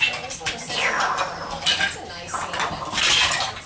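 Plastic toy building blocks clicking and clattering as children handle and rummage through them, with a louder clatter a little past three seconds in.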